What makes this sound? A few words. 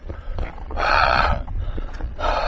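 breathing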